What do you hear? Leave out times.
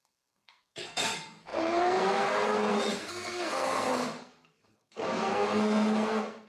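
Russell Hobbs 13891 200 W stick hand blender pureeing cooked cabbage in a glass bowl.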